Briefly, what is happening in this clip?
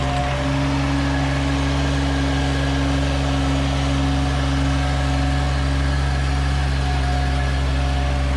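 Bobcat MT100 mini skid steer's engine running steadily up close.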